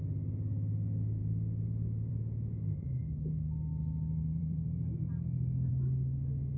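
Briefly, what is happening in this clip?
Diesel railcar heard from inside the passenger cabin while running: a steady low engine drone whose pitch shifts up and down in steps.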